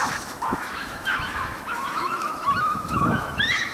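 Shouted calls from voices, one drawn out and wavering for about two seconds in the middle, with rising calls near the end.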